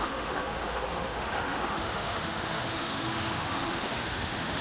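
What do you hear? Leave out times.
ЛАЙТ S-800 wood-shaving machine running, its spinning rotor cutting slab wood into thin shavings: a steady machine hum under a loud cutting noise.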